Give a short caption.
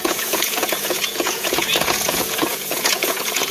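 Kool-Aid being stirred in a plastic pitcher: a utensil knocks and scrapes against the sides in rapid, irregular clicks.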